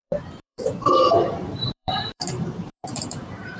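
Computer mouse clicks, several of them and a few in quick succession in the second half, as the new-project wizard's buttons are clicked through. About half a second in there is a brief, louder throaty sound.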